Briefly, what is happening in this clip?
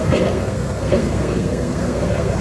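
Low, steady rumble of a distant Airbus A321neo airliner's jet engines on final approach, mixed with wind buffeting the microphone, which makes the level wobble.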